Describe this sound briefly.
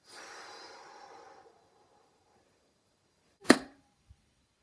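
Two soft breaths.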